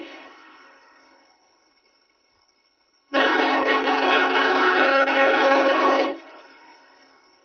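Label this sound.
train horn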